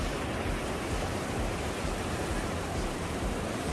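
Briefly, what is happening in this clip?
Steady rush of white water at Huka Falls, the Waikato River churning through a narrow rock channel.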